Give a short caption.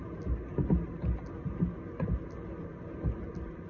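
Silicone spatula stirring a thickening glue, baking soda and saline slime mixture in a plastic bowl.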